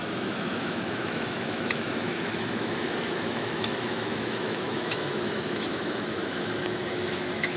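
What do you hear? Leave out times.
Steady mechanical hum and hiss of a running vehicle.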